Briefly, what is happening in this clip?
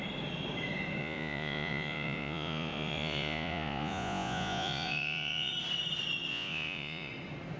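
Toronto TTC subway train pulling into the station: a heavy, loud rumble as it comes in.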